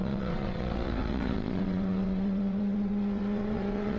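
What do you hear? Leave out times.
Toyota MR2 Mk1 race car's four-cylinder engine at racing speed, heard from inside the cockpit.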